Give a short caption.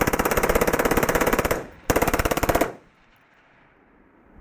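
Spikes Tactical ST-15 short-barrelled rifle with its integrated suppressor firing full auto at a fast rate.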